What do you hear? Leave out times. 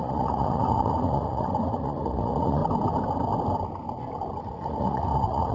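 Underwater ambience.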